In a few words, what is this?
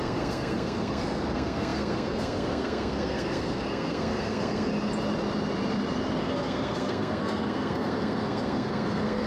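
subway train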